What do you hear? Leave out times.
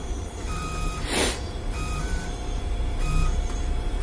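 Onefinity CNC's stepper motors whining as the machine moves.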